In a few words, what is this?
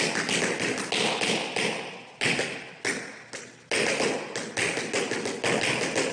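tap shoes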